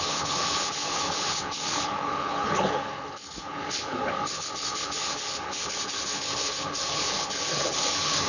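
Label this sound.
spray gun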